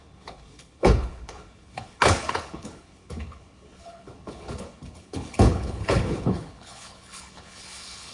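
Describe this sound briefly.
Several knocks and thuds as a long black running step, just removed from the car, is lifted and set down among cardboard boxes.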